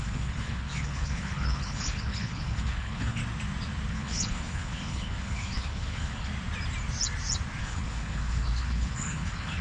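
Birds chirping: short, scattered calls over a steady low rumble.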